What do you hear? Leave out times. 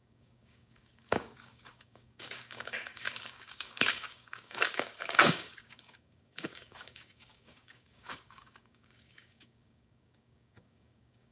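Slime and soft clay squeezed from plastic piping bags and stretched and kneaded by hand, in spells of dense sticky crackling and crinkling.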